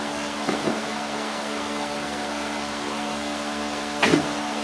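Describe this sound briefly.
Steady hum of a small electric motor or fan, with two short, louder sounds.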